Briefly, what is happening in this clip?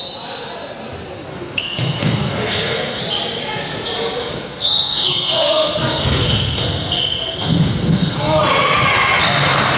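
Basketball game in a large gym: a ball dribbled on the hardwood floor, several short high squeaks of sneakers, and indistinct voices of players and onlookers, all echoing in the hall.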